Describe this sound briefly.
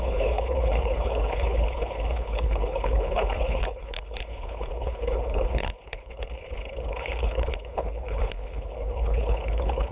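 A muffled, rapidly pulsing engine-like drone for about the first two-thirds. It changes suddenly to wind buffeting a bicycle-mounted action camera's microphone, with sharp clicks and rattles from the bike rolling over paving.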